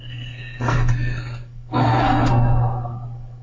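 A man sighing: a short breath about a second in, then a longer, heavier exhale about two seconds in that fades away, while he struggles to seat a fiddly model part.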